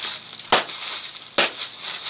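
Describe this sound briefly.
Inflated plastic air-pillow packing being squeezed by hand and popping.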